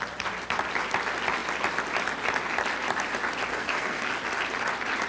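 Audience applauding, a dense steady clapping that starts abruptly and carries on throughout.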